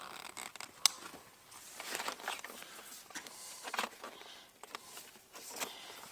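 Camping gear being handled and packed: irregular rustling, crinkling and zipper-like sounds broken by small clicks, with one sharp click about half a second in.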